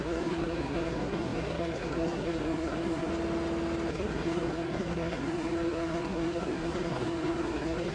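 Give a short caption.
Steady mechanical drone of machinery running.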